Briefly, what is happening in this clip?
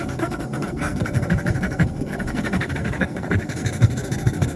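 Cotton swab scrubbing along the inside of an iPhone 12 Pro's metal frame and shields: a steady, fast scratchy rubbing with a few brief pauses.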